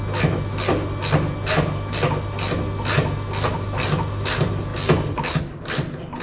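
Hand ratchet wrench worked back and forth, a regular clicking stroke about twice a second, as the side indicator light's fastenings are undone. A steady low hum runs underneath and stops near the end.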